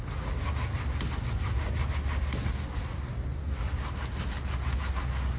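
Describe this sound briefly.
Brushes scrubbing a wet, soapy alloy wheel in quick, repeated back-and-forth strokes, over a steady low rumble.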